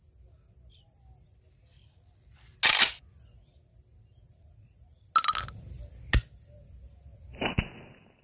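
Homemade bamboo slingshot pistol being shot: a sharp snap about two and a half seconds in, another snap past halfway followed by a short click. Near the end comes a water balloon bursting and splashing.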